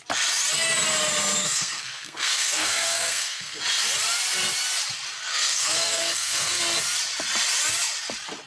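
Makita electric chainsaw cutting the corners off a dry Manitoba maple bowl blank in about six short cuts of one to two seconds each. The motor's pitch dips as the chain bites into the wood and rises again between cuts. The sawing stops shortly before the end.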